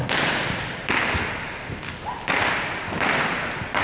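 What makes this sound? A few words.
table tennis ball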